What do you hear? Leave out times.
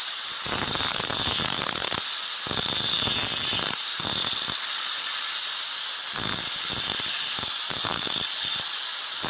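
Angle grinder motor running with a steady high whine that wavers slightly in pitch. Its disc bites into a leaf-spring steel cleaver blade in repeated short passes, each a grinding rasp, with brief gaps between them.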